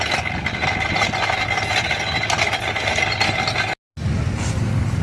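An engine running steadily, a low hum with a faint steady whine and small clicks over it. The sound drops out completely for a moment about three and a half seconds in, then the engine hum carries on.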